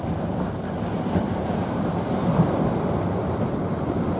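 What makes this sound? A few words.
ocean waves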